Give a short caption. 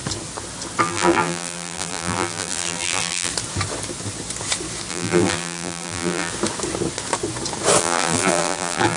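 Tortilla dough being patted flat by hand and rolled out with a wooden rolling pin on a floured wooden tabletop: irregular soft taps and knocks.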